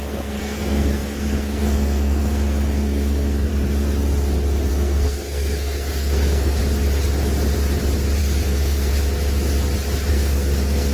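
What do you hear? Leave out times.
Boat's outboard motor running steadily under way, a constant low hum.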